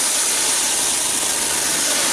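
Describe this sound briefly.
Pressure washer spraying a fan of water onto a dark surface to rinse off cleaner foam: a loud, steady hiss of spray with a low, even hum beneath it.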